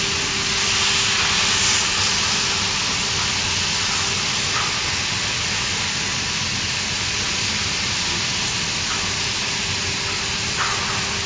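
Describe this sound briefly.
Plasma cutting torch on a CNC gantry cutting machine, cutting through steel plate: a steady hiss with a constant low tone beneath it and a few faint ticks.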